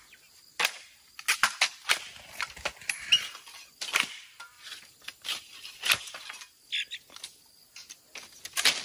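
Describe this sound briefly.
Bamboo poles and split bamboo strips clacking and rattling against each other as they are handled, in many irregular sharp knocks with short gaps.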